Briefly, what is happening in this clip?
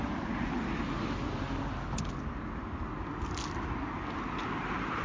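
Road traffic passing along a city street.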